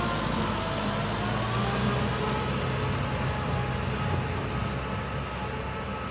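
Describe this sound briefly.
Kubota M6040 SU tractor's four-cylinder diesel engine running steadily while driving a rotary tiller through wet paddy mud, growing gradually fainter as the tractor moves away.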